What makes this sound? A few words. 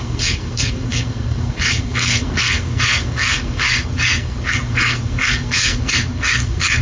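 razor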